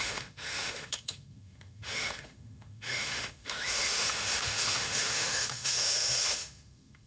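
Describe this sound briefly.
Small electric drive motor and gearbox of a radio-controlled Scania log truck whining in repeated bursts, stopping and starting many times as the stuck truck's wheels spin in mud.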